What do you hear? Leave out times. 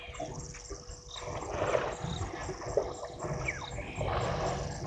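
A herd of African elephants drinking at a waterhole: water splashes and trickles as they draw it up and squirt it from their trunks. Birds call over it in many short falling whistles.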